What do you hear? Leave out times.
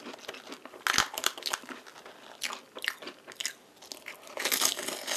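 Close-miked crunching and chewing of a flaky, chocolate-coated palmier carré puff pastry.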